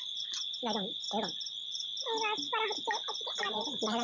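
Night insects trilling, one steady high note with a faint rapid ticking above it.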